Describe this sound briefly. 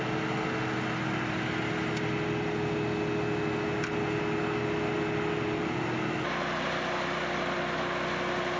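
A loud, steady engine-driven drone of fire apparatus running, with a constant hum.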